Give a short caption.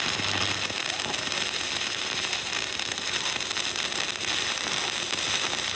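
Stick (shielded metal arc) welding with an E6013 electrode on steel rebar: the arc sizzles steadily.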